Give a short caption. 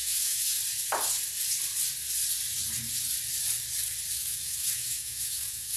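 Floor scrub brush scrubbing wet ceramic floor tiles, a steady high hiss of bristles working oxalic acid crystals across the surface to dissolve scale.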